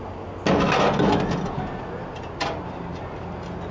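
Fire bricks scraping and knocking together as they are fitted in place. There is a burst of gritty scraping starting well under a second in and dying away within about a second, then one light knock a couple of seconds in.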